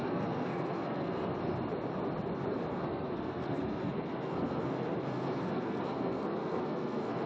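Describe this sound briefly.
Postojna Cave tourist train running along its track through the cave, a steady rolling rumble of wheels and cars.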